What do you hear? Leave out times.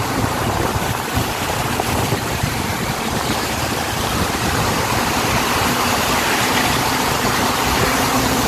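Traffic on a wet road: the diesel engine of an ALS intercity bus running as it drives ahead, over steady tyre and road hiss.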